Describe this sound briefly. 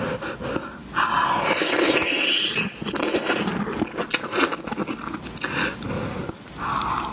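Close-miked eating: a person biting, gnawing and chewing meat off pork back bones from a stew. The noises are wet and irregular, with crunching and scraping, in short bursts one after another.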